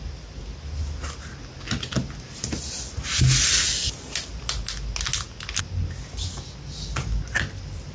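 A stack of illustrated paper sheets being handled and leafed through. There is a loud paper swish about three seconds in, followed by a quick run of light clicks and flicks from the sheet edges.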